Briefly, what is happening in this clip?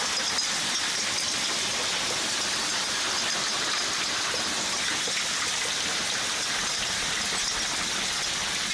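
Heavy downpour of rain mixed with hail, a steady dense hiss of drops striking the ground and plants.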